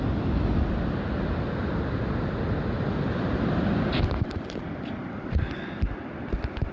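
Steady low rumble of wind on the phone's microphone and distant surf. About halfway it eases off, and a handful of sharp knocks follow from the phone being handled.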